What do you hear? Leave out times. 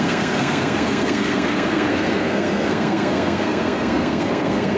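Freight train cars rolling past close by at a steady speed: continuous rumble and clatter of steel wheels on rail, with a steady low hum underneath.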